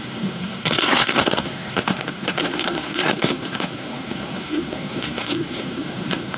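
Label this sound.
rustling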